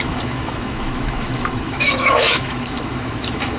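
A metal spoon stirs and scrapes sticky, sauce-coated chicken feet against a pressure cooker's metal inner pot. There is a small click, then a wet scraping rub about one and a half seconds in, with a few light ticks of the spoon on the pot.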